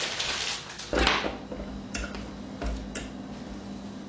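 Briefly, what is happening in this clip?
Stainless steel mixing bowl and utensils clinking, knocking and scraping against the bowl and counter while waffle batter is mixed, with a few sharp knocks and stretches of stirring.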